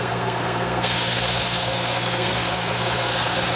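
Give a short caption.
Gravity-feed air spray gun hissing steadily while spraying base coat onto a car bumper.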